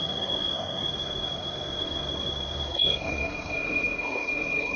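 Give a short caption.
A faint, steady high pure tone, the test tone driving the vibration in a cymatics demonstration.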